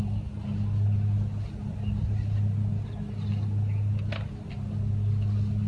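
A steady low machine hum that swells and eases slightly in level, with a single short click about four seconds in.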